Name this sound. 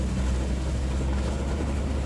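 vehicle engine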